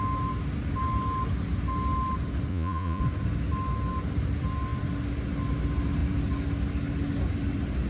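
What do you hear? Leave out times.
Motor vehicle noise.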